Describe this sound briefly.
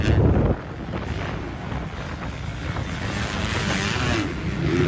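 Several motocross dirt bikes' engines revving as they ride round the track, the pitch rising and falling with the throttle as the bikes go through corners and over jumps.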